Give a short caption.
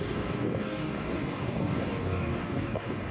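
Steady rumble of a moving vehicle: engine and road noise heard while riding along a paved road.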